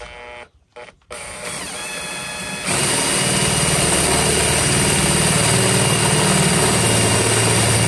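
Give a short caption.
18V cordless drill spinning a cone step bit into the truck's sheet-metal roof.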